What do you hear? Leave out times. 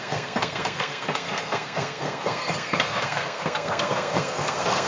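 ÖBB CityShuttle push-pull passenger train passing close at speed.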